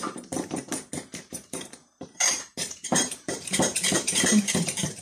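A metal fork beating egg and spices in a ceramic bowl: quick repeated clinks of the fork against the bowl, with a brief pause about one and a half seconds in.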